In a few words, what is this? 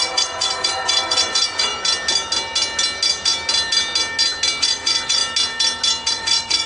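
crossing bell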